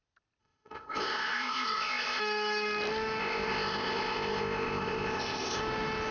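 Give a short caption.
Firstar 2000 motor glider's electric motor and propeller, heard from the onboard camera.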